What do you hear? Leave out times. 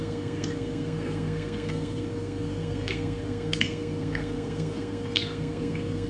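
Close-up eating sounds of chicken on the bone being pulled apart by hand and chewed: scattered small wet clicks and squishes.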